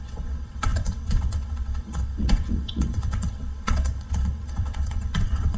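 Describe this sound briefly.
Computer keyboard keys tapped one at a time at an uneven pace.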